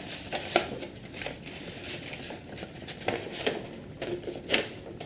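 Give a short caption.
Sheet of creased paper rustling and crinkling as hands flex it into a folded cone, in short irregular crackles.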